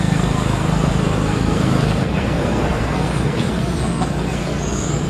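Steady outdoor background noise with a low hum underneath. A few short, high chirps or squeaks come in the second half.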